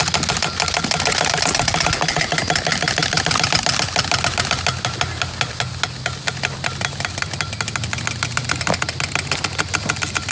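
Playing cards clothespinned to the front and rear forks of a Strider balance bike, flapping against the spokes as the bike rolls: a rapid, even clicking clatter meant to sound like a motorcycle engine. It gets a little quieter about halfway through.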